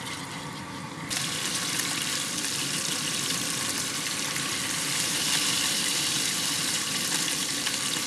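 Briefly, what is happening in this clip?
Herring fillets frying in a pan on a gas canister camp stove.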